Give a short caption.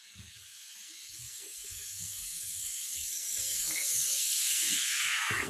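Large cardboard box sliding and scraping along a vinyl floor as it is pushed, a hissing scrape that grows steadily louder.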